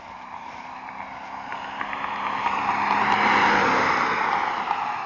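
Road vehicle going by: engine and tyre noise swell to a peak about three and a half seconds in, then ease off.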